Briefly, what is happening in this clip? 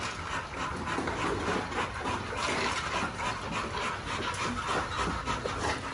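Dogs panting hard and fast.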